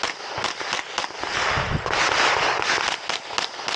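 Rapid 9mm pistol fire from a Canik METE SFT Pro, about a dozen sharp shots, many in quick pairs with short gaps between. A rushing noise runs under the shots, and there is a dull thump near the middle.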